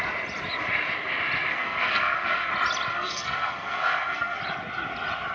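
Radio-controlled scale model MiG-29 jet flying past high overhead: a steady jet whine that slowly grows fainter.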